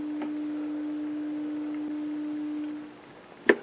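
A steady, low, pure test tone from the Admiral 20B1 television's speaker, reproducing the test generator's audio. It stops a little past three seconds in, and a single click follows.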